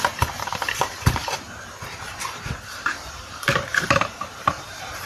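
Hands handling a small packaging box and its lid: a scattering of light knocks and taps, the sharpest a little before four seconds in.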